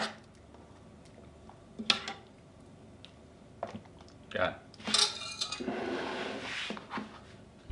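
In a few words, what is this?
ladle and pot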